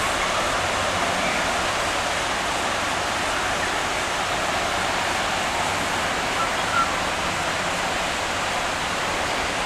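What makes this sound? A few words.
background noise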